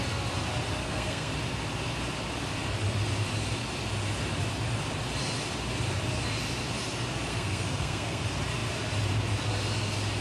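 Air bike's fan whooshing steadily as it is pedalled and pushed hard.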